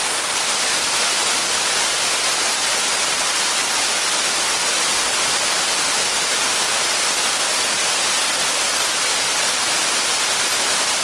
Medium-sized waterfall in Northern Spain (Burgos)
This is a 10-meter-high waterfall formed by the small river Molinar in Tobera, a beautiful tiny village in the mountains of Burgos (Spain). Quite a refreshing sight.
Recorded with Sony PCM-D50.
cascade, field-recording, water, waterfall